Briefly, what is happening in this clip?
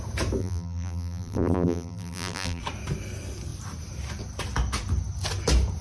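Scattered knocks and clunks from handling a push mower and a plastic oil drain pan on a concrete floor.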